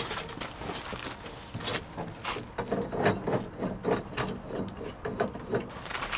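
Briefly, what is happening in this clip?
Camping gear being handled: a canvas tote bag picked up and moved, with irregular rustling of fabric, scrapes and a few sharp knocks.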